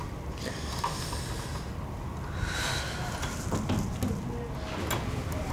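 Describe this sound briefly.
Scattered metallic clicks and short scrapes of a tool working at a door lock, trying to get the locked door open.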